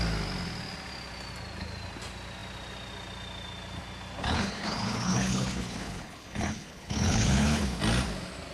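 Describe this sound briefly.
Off-road 4x4's winch hauling the loaded truck: a steady high whine that sinks slowly in pitch under the strain.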